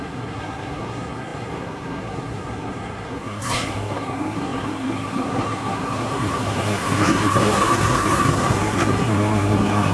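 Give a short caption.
Diesel multiple-unit trains in a station: a steady low rumble of diesel engines with a faint held tone.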